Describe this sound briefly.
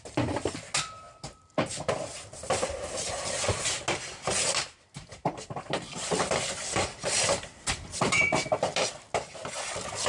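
Hockey sticks striking pucks on a plastic-tiled shooting pad, blade scrapes on the tiles and pucks clacking against wooden boards and other pucks: a run of sharp, irregular cracks and clatters.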